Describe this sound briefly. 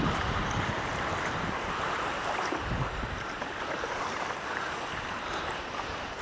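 Water rushing and lapping under a board gliding over calm sea, with wind on the microphone. A few short splashes break through.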